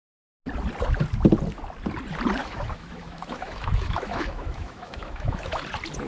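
Silence for under a second, then the sound cuts in abruptly: canoes being paddled on open water, with paddle strokes and water washing along the hulls, and wind buffeting the microphone.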